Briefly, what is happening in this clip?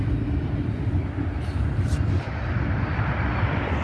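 Double-stack intermodal container well cars of a freight train rolling past, a steady low rumble of steel wheels on rail.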